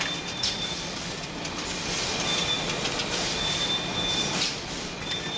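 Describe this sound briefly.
Automatic cupcake and madeleine production line running: steady machine noise from the conveyors and units.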